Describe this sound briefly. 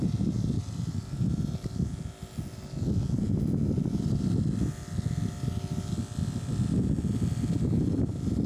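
Andis two-speed electric dog clipper with a 3 3/4 FC blade buzzing as it trims the dog's chin and neck fur, under a loud, uneven low rumbling.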